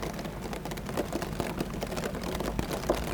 Snow Flakes Falling, Malvern, Worcestershire, UK - Snow Flakes Falling
Hard to believe but this is a brief snow shower falling onto a metal plate 400mmx400mm with a contact microphone glued to its surface. The location is Vernon's Meadow. Recorded on a MixPre 6 II.